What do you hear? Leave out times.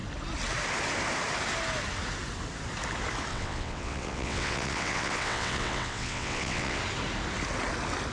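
Small sea waves breaking and washing up onto a sandy beach.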